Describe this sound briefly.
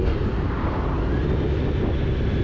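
Kawasaki Z900's inline-four engine running under way on the motorcycle.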